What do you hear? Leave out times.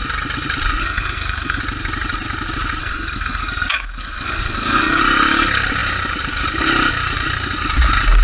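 Single-cylinder four-stroke Honda trail bike engine running while the bike is ridden over a rough dirt trail, with sharp knocks and rattles from the bike over bumps.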